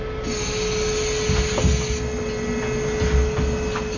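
Hoof-trimming crush being moved off its trailer: a steady mechanical whine over low thumps and rattles of the steel frame. The whine cuts off just before the end, as the crush comes free.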